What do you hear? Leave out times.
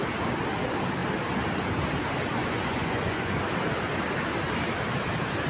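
Flash-flood water rushing in a steady, loud torrent.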